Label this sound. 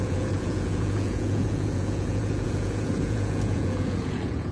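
vehicle engine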